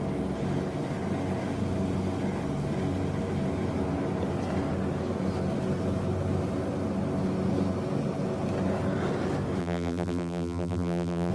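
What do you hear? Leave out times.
Brazing torch flame hissing steadily while a copper refrigerant tube is heated and silver-brazed to seal a leak, over a steady low hum.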